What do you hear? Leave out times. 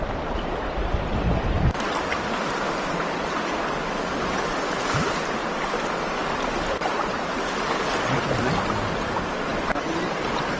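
Fast-flowing river water rushing steadily along the shore.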